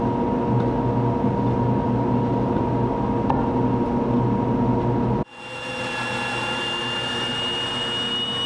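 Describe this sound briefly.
Steady hum of an electric motor running in a workshop, with a few sharp knocks of wood being handled as a plywood drawer bottom is fitted into a dovetailed drawer box.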